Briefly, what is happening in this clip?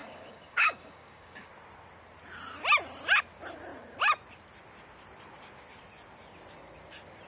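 A dog barking.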